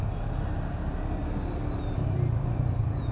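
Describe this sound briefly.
Yamaha New Vixion Lightning's 150 cc single-cylinder engine running steadily at low speed, heard as a low rumble, amid slow traffic of other motorcycles and cars.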